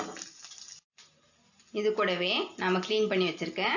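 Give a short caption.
Metal spatula stirring and scraping in an aluminium kadai.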